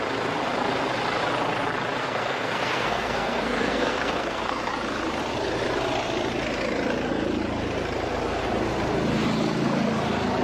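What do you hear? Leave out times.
Trauma helicopter, an Airbus EC135, flying low overhead as it comes in to land.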